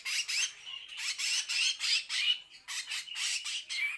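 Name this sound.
drongo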